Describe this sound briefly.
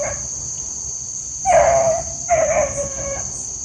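Beagles baying as they run a rabbit through brush.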